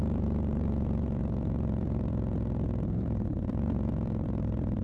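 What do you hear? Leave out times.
Triumph Scrambler 1200 XC's 1200 cc parallel-twin engine, heard from the rider's seat, pulling up through the gears: its pitch rises in repeated sweeps, each cut short by a gear change.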